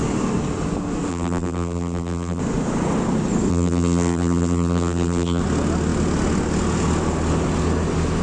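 Riding noise of a Hero scooter on the move: its small engine running under a steady rush of wind and road noise, with a low drone that grows stronger about halfway through.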